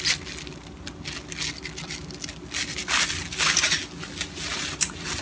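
Thin plastic bag crinkling and rustling in the hands in short, irregular bursts as it is turned over.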